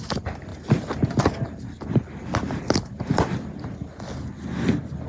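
Small plastic clicks and handling noises of a disc being pried off the centre hub of a DVD case, with two sharper clicks about two and three seconds in.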